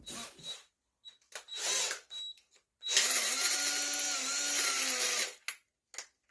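Electric drill run in two short bursts, then for about two and a half seconds as it bores into the winding of a welding transformer, its pitch dipping slightly now and then; another short burst comes near the end.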